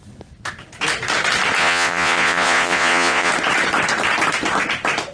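Audience applauding: a few scattered claps, then full clapping from about half a second in that dies away near the end.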